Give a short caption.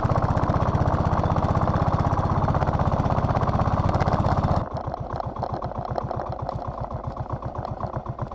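The small engine of a motorized outrigger fishing boat running steadily at cruising speed.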